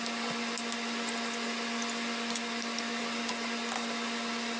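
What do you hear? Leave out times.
Scattered sharp clicks and small knocks of a screwdriver, screws and loose metal-and-wood strips being handled while a paper cutter's base is taken apart.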